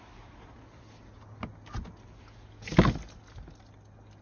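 Black plastic pond filter box lid being handled and lifted open: two light knocks about one and a half seconds in, then a louder brief knock-and-scrape of plastic about three seconds in.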